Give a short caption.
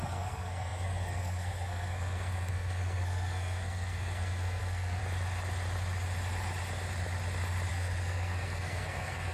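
Steady low drone of a running engine, unchanging in pitch and level.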